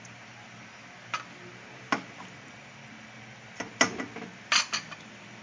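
Metal ladle clinking and knocking against the side of a metal cooking pot while stirring potatoes into a stew: a few separate knocks, then a quick cluster of clinks near the end, over a faint steady low hum.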